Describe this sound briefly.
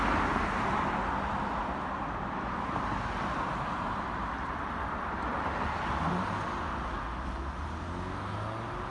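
Road traffic: cars passing one after another.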